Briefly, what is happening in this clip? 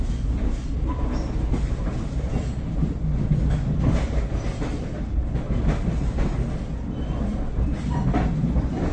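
Argo Parahyangan passenger train running on the rails, heard from inside the carriage: a steady deep rumble with irregular clicks and knocks of the wheels over rail joints.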